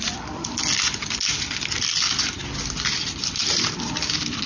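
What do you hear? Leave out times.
Irregular crinkling, crackling and tearing of food being peeled by hand, with a dozen or so sharp crackles scattered through.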